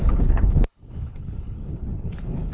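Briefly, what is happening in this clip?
Wind buffeting the camera microphone, with footsteps on loose stones and rock.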